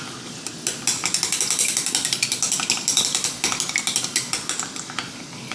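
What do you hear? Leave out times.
Chopsticks beating an egg in a glass measuring cup, ticking rapidly against the glass. The ticking comes in two fast spells.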